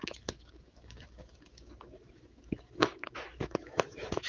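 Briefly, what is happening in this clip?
Close-up crunching and chewing of powdery blended matcha ice: rapid crisp crunches in dense runs, one mouthful after another.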